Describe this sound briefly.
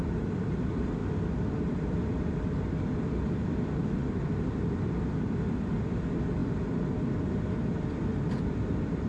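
Airbus A220 in flight, heard inside the cabin over the wing: its Pratt & Whitney PW1500G geared turbofan engines and the airflow make a steady, loud, deep rush, with a few faint even hums in it.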